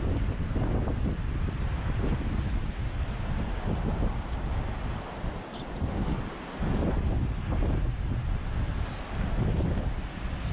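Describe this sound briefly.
Wind buffeting the microphone in uneven gusts, a heavy low rumble that swells and eases.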